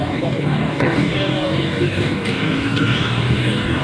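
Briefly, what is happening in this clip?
A motor vehicle engine running steadily.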